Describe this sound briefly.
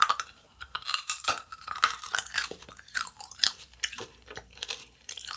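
Close-up mouth sounds of a child eating a dice-shaped hard candy lollipop: wet sucking with irregular clicks and crunches of the hard candy against the teeth.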